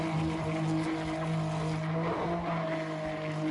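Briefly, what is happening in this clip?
Electric stick hand blender switched on and running steadily, its motor humming at a fixed pitch as it churns dry okra powder and water into a smooth paste in a plastic jug.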